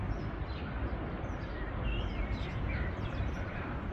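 Several small birds chirping in short rising and falling calls over a steady outdoor rushing noise with a low rumble underneath.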